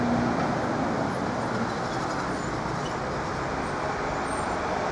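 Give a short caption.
Steady city street traffic noise.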